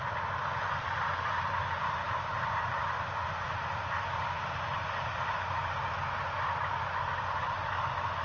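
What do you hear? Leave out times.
New Holland CX combine harvester with a Geringhoff corn header running under load while harvesting grain maize: a steady drone of engine and threshing machinery that holds an even level.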